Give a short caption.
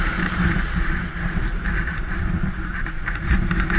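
Wind and road rumble from a bicycle riding along a street, recorded by a helmet-mounted action camera, with a few short knocks from bumps in the road.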